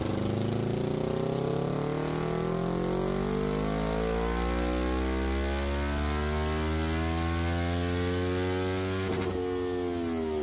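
2024 Kawasaki Ninja 500's parallel-twin engine, through an M4 exhaust, making a dyno pull: the revs climb steadily under full load for about nine seconds, then the throttle closes and the revs fall away.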